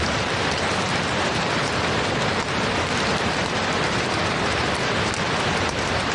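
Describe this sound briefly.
Steady rain falling.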